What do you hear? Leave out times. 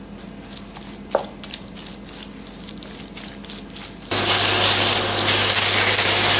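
Grated apple frying in melted ghee in a non-stick pan, sizzling while a spatula stirs and scrapes it with scattered clicks.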